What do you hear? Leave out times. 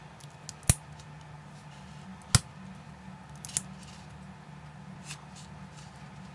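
Plastic building bricks clicking and snapping as they are pressed together and handled, about eight sharp clicks at irregular intervals with fainter ticks between, over a low steady hum.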